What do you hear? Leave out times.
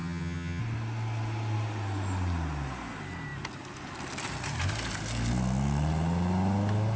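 A classic rally car's engine is revved hard through the gears, its pitch rising and falling with each shift, as it climbs past at speed.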